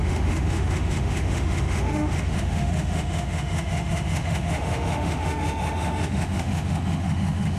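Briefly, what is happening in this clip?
Battery-powered toy trains running on plastic track.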